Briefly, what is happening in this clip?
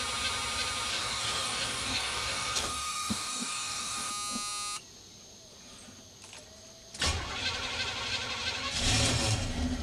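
Cold start of a 1978 Pontiac Bonneville's 301 V8 with a two-barrel carburettor.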